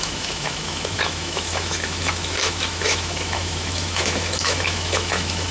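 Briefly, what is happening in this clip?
A person chewing a mouthful of sushi roll with the mouth closed: soft wet smacks and small clicks scattered throughout. A low steady hum runs underneath.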